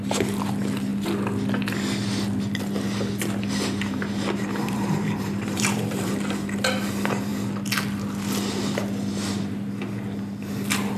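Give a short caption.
Close-miked chewing of a Flamin' Hot Cheetos-crusted burger: repeated wet mouth smacks, clicks and soft crunches over a steady low hum.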